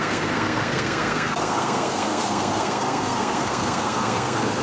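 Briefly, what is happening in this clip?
7¼-inch gauge miniature railway train running along the track with a steady, dense running noise.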